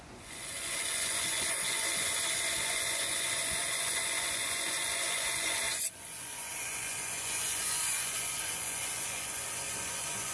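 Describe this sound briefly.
Abrasive disc on a long-shafted power grinder grinding the cast iron of a tractor transmission housing: a steady, high grinding whine.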